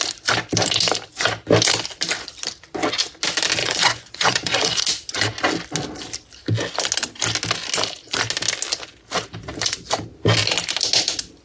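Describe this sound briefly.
Thick glossy slime being pressed and kneaded by hand, giving dense irregular crackles and pops of trapped air.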